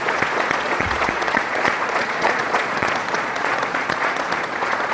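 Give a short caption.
Audience applauding.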